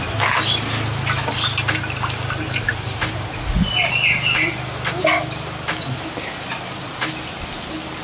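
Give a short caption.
Birds chirping.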